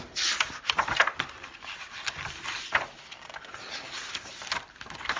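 Rustling and light knocks of a picture book being handled and its pages turned, an irregular string of short paper-and-plastic noises.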